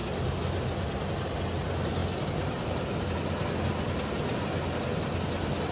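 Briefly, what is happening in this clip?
Kartar combine harvester running while cutting and threshing paddy: a steady, heavy drone of the engine and threshing machinery, with a strong low hum and no change in level.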